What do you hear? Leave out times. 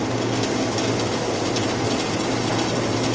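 Tunkers sheet laminating machine running: a steady mechanical hum and rumble with irregular clicks and clacks from its feed mechanism and rollers as printed sheets go through.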